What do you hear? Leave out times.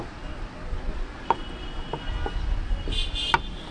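Steady roadside traffic rumble, with scattered sharp clicks and knocks from a rolling pin rolling out dough on a marble slab.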